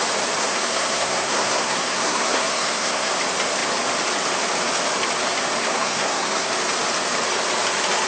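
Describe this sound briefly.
Rice combine harvester running steadily as it cuts and threshes rice: an even, dense mechanical noise of engine and threshing gear, with a faint steady hum under it.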